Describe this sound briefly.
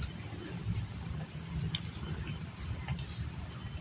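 Insects, likely crickets, droning steadily at a high pitch over a low background rumble.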